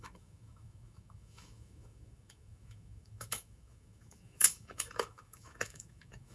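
Scattered light clicks and taps of small objects being handled, starting about three and a half seconds in, the sharpest about four and a half seconds in, over a faint low hum.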